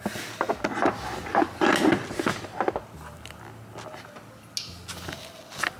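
Handling noise of plastic and rubber parts: a quick run of crunching, crackling clicks, loudest about one and a half seconds in, then a few single clicks.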